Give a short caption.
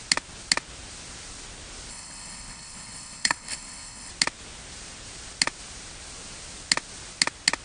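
Computer mouse button clicks.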